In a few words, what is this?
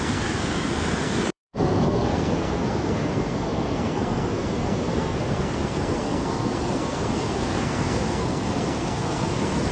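noise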